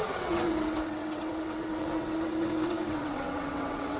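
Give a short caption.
VDL SB120 Wright Cadet single-deck bus's engine pulling away under load.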